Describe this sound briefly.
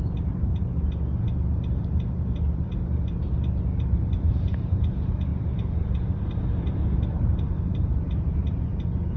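City street noise.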